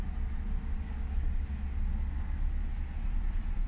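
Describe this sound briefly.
Ikarus 280 articulated bus running under way, heard from inside the passenger cabin.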